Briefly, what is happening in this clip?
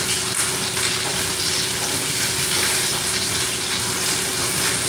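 Steak sizzling in a frying pan: a steady frying hiss with small crackles and a few light clicks of a utensil against the pan, over a steady low hum.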